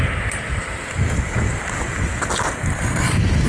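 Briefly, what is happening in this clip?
Wind buffeting the camera microphone, a low rumble that comes and goes in gusts, with a few faint clicks.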